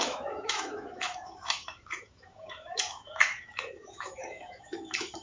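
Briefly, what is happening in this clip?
Chewing a mouthful of food, heard as irregular wet mouth clicks and smacks.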